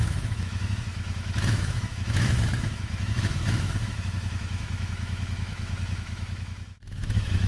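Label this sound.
motorcycle exhaust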